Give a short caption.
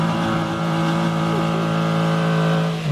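Pickup truck doing a burnout: its engine held at high revs with the rear tyres spinning.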